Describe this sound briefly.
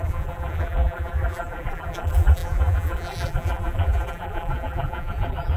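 Steam locomotive working steadily, its exhaust chuffing over a deep rumble, with a few sharp clicks.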